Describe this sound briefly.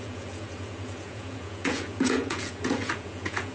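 A steady low hum.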